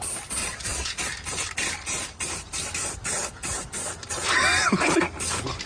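Aerosol spray-paint can hissing in quick, evenly spaced short bursts, about four a second, as paint is sprayed onto a plastic part.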